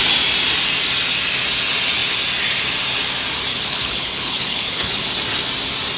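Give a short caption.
Concrete kerb stone and paver block making press running, a steady machine noise with louder hissing spells several times as it moulds kerb stones on a steel pallet.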